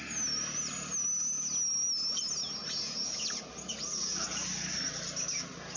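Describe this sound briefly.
Baby long-tailed macaque squealing.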